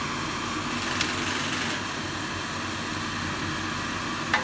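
A powder shaking machine's centrifugal blower and cooling fan running steadily with a constant rush of air. There is a light click about a second in and two more near the end.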